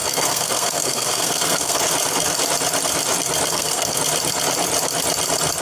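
A domestic sewing machine running steadily at speed while stitching fabric, with a fast, even stitching rhythm. It stops abruptly at the end.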